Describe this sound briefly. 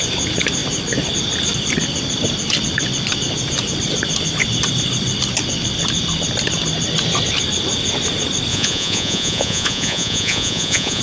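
Crickets and other insects trilling steadily at several high pitches, with a pulsing chirp above them that comes and goes in repeated runs. Scattered light clicks and taps sound over it.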